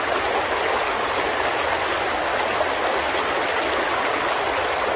Streams and birdsong, The sound of water streams
Zoom H2n MS+XY